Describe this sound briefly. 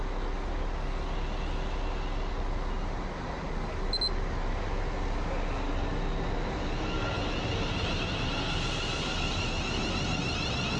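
Electric multiple unit trains on the line: a steady rumble of train and track noise.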